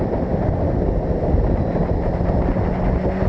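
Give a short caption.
Suzuki GSX-R sportbike's engine pulling along at road speed, mixed with steady wind rush on the bike-mounted camera.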